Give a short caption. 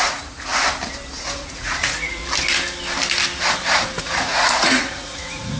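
A young Siberian husky chewing and tugging a bristly door mat: an irregular run of rough scraping and rasping noises as its teeth work the bristles and the mat drags on the tile floor.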